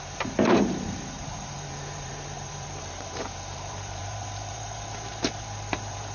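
PTR 91 rifle handled at a shooting bench: one sharp clack about half a second in, followed by a few faint scattered clicks.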